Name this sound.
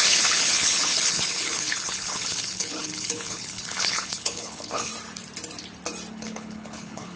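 frying oil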